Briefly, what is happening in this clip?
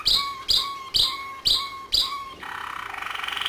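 Domestic canary singing in a cage. It starts with a fast rolling trill.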